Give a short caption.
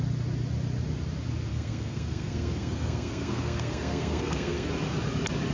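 Motor vehicle engine rumble.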